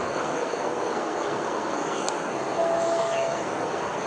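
Outdoor ambience dominated by a steady, high-pitched insect chorus, typical of crickets, over a faint even background hiss; a brief steady tone sounds once near the end.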